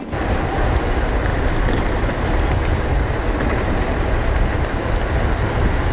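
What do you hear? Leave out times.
A mountain bike rattling over rough ground with heavy wind buffeting on the camera microphone.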